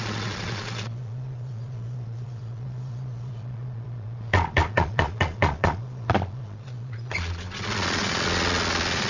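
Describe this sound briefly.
Post-bed leather sewing machine stitching a boot upper over the steady hum of its motor.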